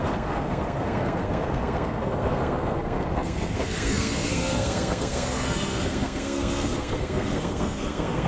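Wind buffeting the microphone over the rumble of a motorcycle on the move. About three and a half seconds in, a motorcycle engine rises in pitch as it accelerates for a few seconds.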